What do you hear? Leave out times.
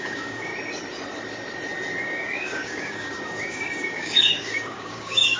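Birds chirping.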